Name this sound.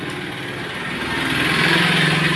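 engine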